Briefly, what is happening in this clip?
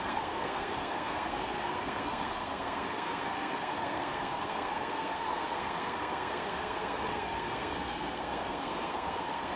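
Long freight train of hopper wagons rolling past. Its wheels on the rails make a steady, continuous noise with a faint high ringing tone over it.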